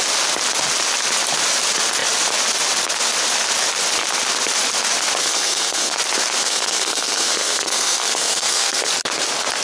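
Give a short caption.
Rain falling through forest: a steady hiss with many sharp, close drop taps.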